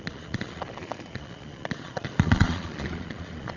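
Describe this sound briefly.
Aerial fireworks display.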